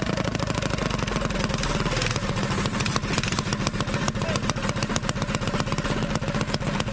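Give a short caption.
Several minibikes' small single-cylinder engines idling together in a steady, fast putter, with the nearest engine loudest.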